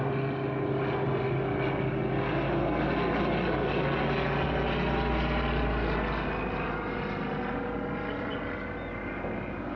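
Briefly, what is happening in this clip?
Single-engine propeller light aircraft flying low on approach.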